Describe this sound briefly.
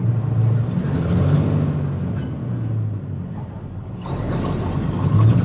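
Heavily loaded dump truck's diesel engine pulling hard under load while the truck works to get unstuck from sand.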